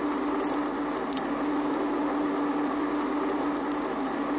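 Steady cabin noise inside a BEA Hawker Siddeley Trident jet airliner climbing, its Rolls-Royce engines and the airflow giving a constant drone with a steady low hum, as recorded on a 45 rpm record. A few faint clicks sound over it.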